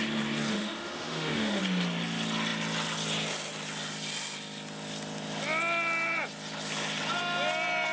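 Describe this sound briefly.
Plates and cutlery knocking and clinking.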